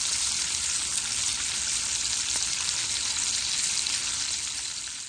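Strips of meat frying in a pan of hot fat, a steady sizzle that fades out near the end.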